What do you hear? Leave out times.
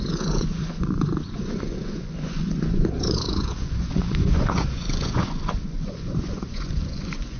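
Orange-and-white stray cat purring steadily while being stroked.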